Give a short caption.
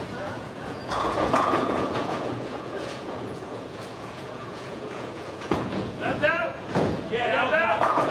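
Bowling alley clatter.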